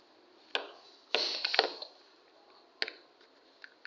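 Sharp clicks and knocks from a plastic toy gun being handled and reloaded. The loudest part is a short cluster of knocks about one and a half seconds in.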